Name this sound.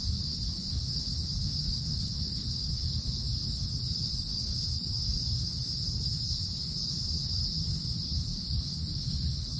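cicada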